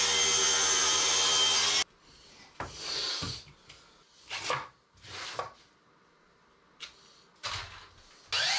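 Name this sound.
power tool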